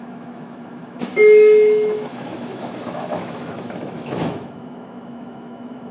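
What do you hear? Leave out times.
Sliding passenger doors of a JR Kyushu 303 series electric train closing over the car's steady hum.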